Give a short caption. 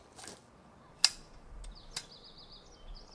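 Outdoor birdsong: short chirps, a trill and a run of five or six repeated rising-and-falling calls.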